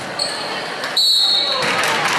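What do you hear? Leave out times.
Basketball bouncing on a hardwood gym floor during live play, over steady crowd chatter from the bleachers.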